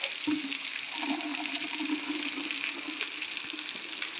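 Heavy rain hissing steadily on the ground and concrete, with water splashing around a hand pump. A low steady hum comes in about half a second in and carries on under the rain.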